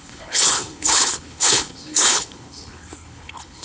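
A person slurping udon noodles in short, sharp pulls: four slurps about half a second apart, then one more near the end.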